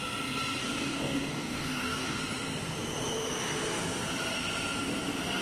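Thameslink Class 700 electric multiple unit pulling away from the platform: traction motor whine in several steady high tones over the continuous rumble of the train on the rails.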